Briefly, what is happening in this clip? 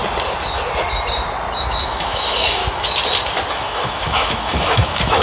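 Boxer dog's paws stepping and claws clicking on wooden deck boards.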